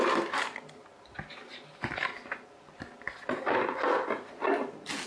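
Handling noise from unpacking a small birdhouse kit: a paper sheet and plastic film rustling, with light knocks of thin board panels being set against each other. Irregular, loudest about three and a half seconds in.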